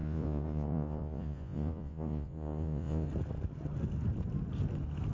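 Wind buffeting the microphone: a loud, uneven low rumble, with a steady low hum underneath.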